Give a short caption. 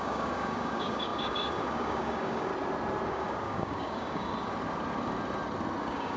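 Riding a scooter through dense city traffic: the steady run of its small engine under road and traffic noise, with short high horn beeps several times.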